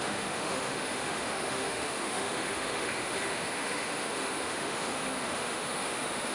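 Waterfall pouring down a rock face: a loud, steady rush of falling water.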